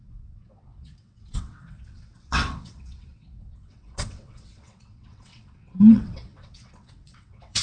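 Close-miked wet eating sounds: chewing and smacking of pizza in about six short separate bursts.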